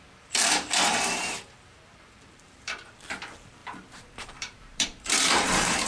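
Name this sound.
cordless power tool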